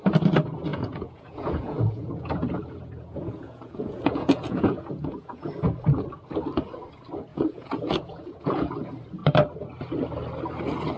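Irregular knocks, taps and clatter from a plastic bucket lid and thawed herring being handled and set down on a fiberglass boat deck, then a knife cutting the bait on the lid, over a low steady hum.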